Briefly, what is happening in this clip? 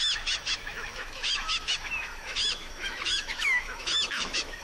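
Dense racket of animal alarm calls.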